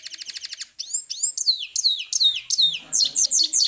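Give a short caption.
European goldfinch singing: twittering phrases of fast repeated high notes that grow denser and louder.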